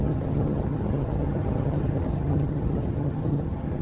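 Steady driving noise of a moving car heard from inside the cabin: low tyre, road and engine noise with no breaks.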